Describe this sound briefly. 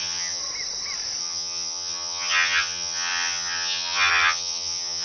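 Birds calling in a forest ambience.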